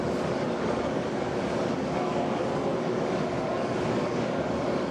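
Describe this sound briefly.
Steady, loud drone of idling diesel railway equipment, with a constant hum running through it, echoing off the walls of an enclosed underground platform.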